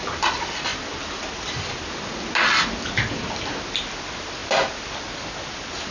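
Spoons clicking and scraping against a shared platter of rice and potatoes during a meal: a few scattered light clicks, with two louder clinks about two and a half and four and a half seconds in.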